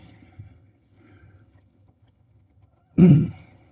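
A man's short, loud grunt of effort, falling in pitch, about three seconds in, as he strains to push a motorcycle carburettor bank into its inlet rubbers; faint handling noises before it.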